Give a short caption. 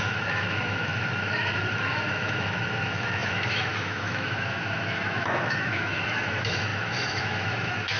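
Lotus root slices stir-frying in a steel wok with a steady hiss.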